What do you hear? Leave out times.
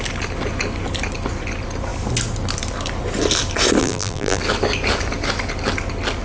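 Close-miked chewing of a mouthful of raw seafood: wet mouth clicks and soft crunching.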